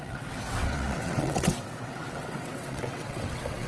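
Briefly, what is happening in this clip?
Jeep Gladiator Rubicon running slowly off-road, a steady low engine hum with scattered knocks and clicks from the vehicle working over the trail.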